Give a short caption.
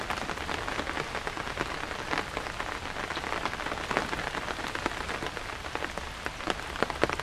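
Steady rain falling on wet pavement and foliage, with many individual drops ticking sharply close by.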